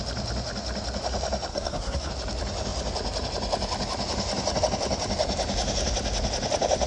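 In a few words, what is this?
model steam locomotive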